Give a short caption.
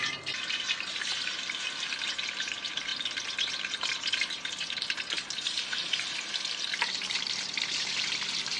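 Cubes of tofu frying in hot soybean oil in a steel wok: a steady, dense sizzle and crackle as the pieces are added to the oil.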